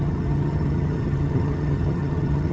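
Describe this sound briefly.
Steady in-flight cabin noise of an Airbus A220-300 airliner: a constant rush of airflow and engine noise with a heavy low rumble and a thin steady tone over it.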